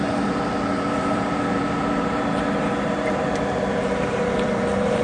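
Pool pump motor running with a steady hum made of several fixed tones, the filtration system circulating water. A short rustling noise comes near the end.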